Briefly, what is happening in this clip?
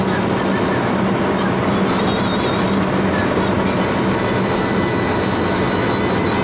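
A vehicle driving steadily along a road, heard from on board: constant engine hum mixed with road and wind noise.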